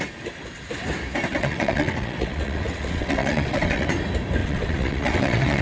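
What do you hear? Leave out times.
Freight train of tank cars rolling past close by, the steel wheels clicking over the rail joints in a repeating rhythm over a steady rumble.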